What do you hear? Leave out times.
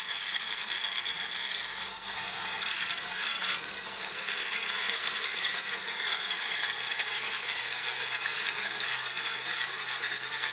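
Wood lathe spinning a long cylindrical wooden spindle blank while a hand-held turning chisel cuts along it: a steady scraping, shaving hiss of the tool on the wood.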